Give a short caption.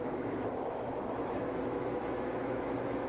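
Hawker Siddeley H5 subway car running through a tunnel, heard from inside the car: a loud, steady rumble of wheels on rail with a motor whine that slowly rises in pitch.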